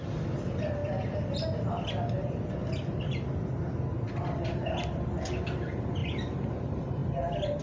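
Lovebirds chirping in short, scattered calls over a steady low background hum.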